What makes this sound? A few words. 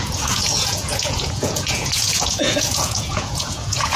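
dog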